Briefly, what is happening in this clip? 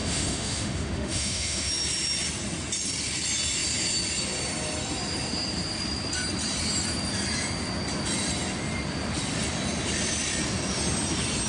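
Freight cars of a passing train rolling over a curve: a steady rumble of steel wheels on rail, with high-pitched flange squeal rising and fading on and off.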